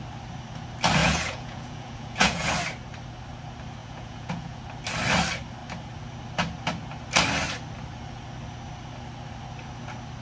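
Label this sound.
power drill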